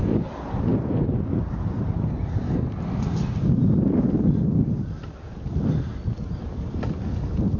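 Wind buffeting the microphone of a camera carried on a moving bicycle: a low, uneven rumbling rush that drops away briefly a little past the middle, then returns.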